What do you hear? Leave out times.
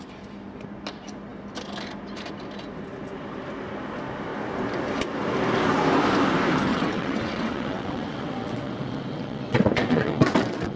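A car passing along the street.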